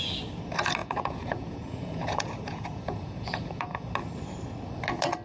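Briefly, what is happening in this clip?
Irregular sharp metal clicks and clinks over a steady low background noise, from a hand reel mower's parts being handled and fitted together.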